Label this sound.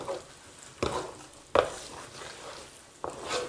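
stirring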